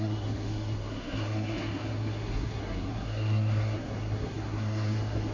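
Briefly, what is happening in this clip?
Ngong Ping 360 gondola cabin running through the terminal and out onto the line: a steady low hum with rumbling from the station drive.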